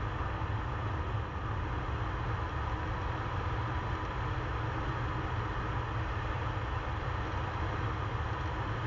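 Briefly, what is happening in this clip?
Air Tractor 502XP's turboprop engine and propeller running in low-level flight, heard from inside the cockpit. It is a loud, steady drone with a thin whine above it.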